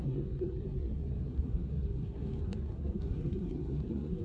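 Steady low rumble of a Boeing 787-9's cabin, with a constant hum under it and a few faint ticks.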